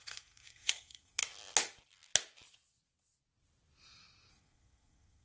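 Stiff leather knife sheath handled and its belt flap folded over: a run of short leather rustles and creaks, ending in sharp clicks about one and a half and two seconds in as the snap fasteners are pressed shut.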